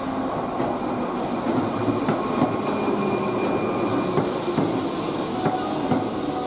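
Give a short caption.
Keihan electric train moving along the station platform: steady wheel and running noise.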